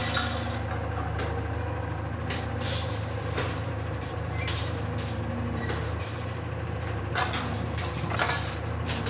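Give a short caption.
Diesel engine of a Caterpillar M322 wheeled excavator running steadily while its grapple loads scrap metal into a rail car.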